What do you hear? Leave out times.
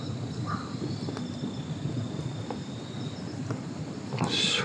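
Forest ambience: insects chirping in a steady high trill over a low rustling background, with scattered faint clicks.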